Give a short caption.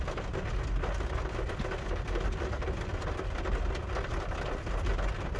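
Rain falling on the car, many small drop ticks over a steady hiss, with the low rumble of the car driving underneath.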